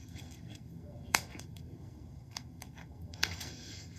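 Stationery being handled at a desk: two sharp clicks, one a little over a second in and another about three and a half seconds in, with fainter ticks and paper handling over a low steady hum.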